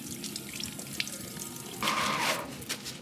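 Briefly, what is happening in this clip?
Tap running a thin stream into a sink while hands are rubbed and rinsed under it.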